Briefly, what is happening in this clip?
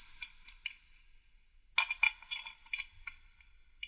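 Small steel bolts and washers clinking against each other and the cylinder head as they are handled and set into the head's bolt holes, in two short bursts of rattling clinks.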